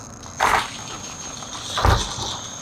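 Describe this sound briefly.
Micro RC crawler with an Injora Fat Viper brushless outrunner motor at slow crawl: a thin, steady high-pitched motor whine, with scattered clicks and knocks as the crawler works over the course.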